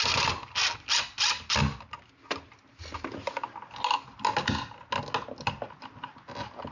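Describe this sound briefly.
Clicking, knocking and scraping from a blue plastic old-work electrical box and a duplex receptacle being handled, its stiff wires folded in and the box pushed into a hole in drywall.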